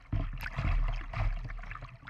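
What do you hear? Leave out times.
Creek water rushing and splashing against a kayak's bow close to the microphone as it runs through choppy riffles, swelling into louder bouts of splashing several times.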